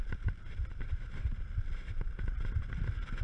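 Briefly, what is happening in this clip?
Mountain bike rolling fast down a bumpy dirt trail: wind buffeting the camera microphone in a low rumble, with many quick knocks and rattles from the tyres and frame over the bumps.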